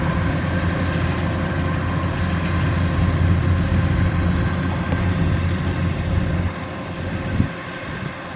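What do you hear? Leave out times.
Kubota DC-93 rice combine harvester running steadily as it cuts and threshes.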